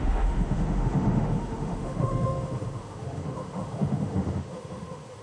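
Thunder rumbling over the hiss of steady rain. It is loudest in a deep boom at the start and fades away over several seconds.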